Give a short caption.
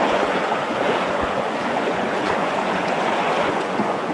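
Shallow rocky river running steadily, with occasional small splashes of boots wading through it.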